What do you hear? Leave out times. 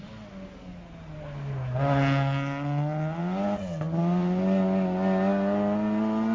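A rally car passing at speed.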